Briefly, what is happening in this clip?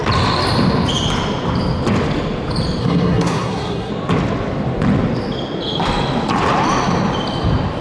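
Handball rally.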